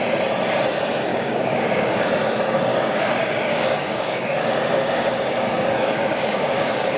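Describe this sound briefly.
Handheld gas torch burning turned up high, a steady rushing hiss as it heats aluminum square tubing to brazing temperature.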